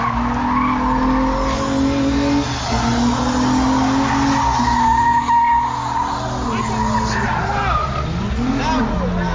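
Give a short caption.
A car engine revving up and down over long stretches while its tires squeal in a street-takeover burnout, with crowd voices over it.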